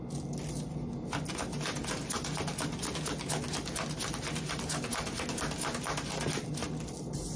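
Tarot deck being shuffled by hand: a quick run of light card clicks, several a second, starting about a second in and stopping about a second before the end.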